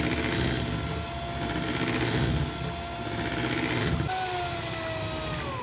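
Electric hand mixer whipping thick lentil batter: a steady motor whine, with the batter swishing and churning every second or two. About four seconds in, the mixer is switched off and its whine falls in pitch as the motor winds down.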